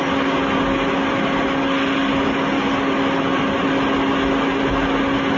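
PC cooling fans and AIO water-cooler pump running steadily while the overclocked CPU is under a full Cinebench load: a faint, even hum and hiss with one steady low tone.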